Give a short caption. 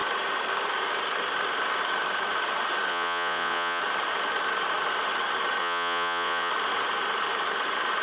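Steady whirring and clatter of a running film projector.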